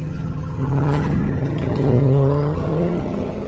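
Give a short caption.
2013 BMW 328i's turbocharged 2.0-litre four-cylinder, breathing through a muffler-deleted 3-inch exhaust, running low and steady.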